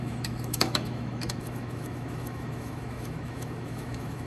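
A few scattered sharp metal clicks and clinks, the loudest near the end, from a wrench on the nuts and bolts as an Allis-Chalmers WD45 tractor's PTO housing is worked loose and lowered. A steady low hum runs underneath.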